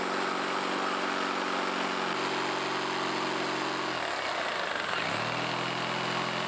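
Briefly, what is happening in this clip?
Stanley jigsaw cutting a circle out of a plywood panel, its blade rasping steadily through the wood with the motor running.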